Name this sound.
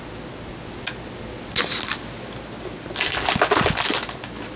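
plastic bag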